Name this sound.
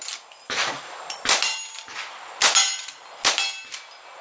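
rifle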